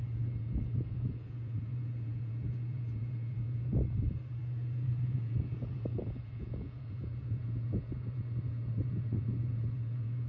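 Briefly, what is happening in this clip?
A steady low mechanical hum.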